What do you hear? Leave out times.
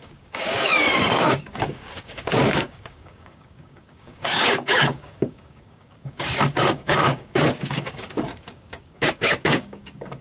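Cordless drill running in short bursts while driving screws into a wooden frame.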